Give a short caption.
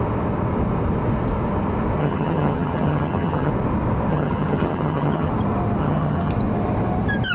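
Steady road and engine noise heard from inside a car driving along at speed.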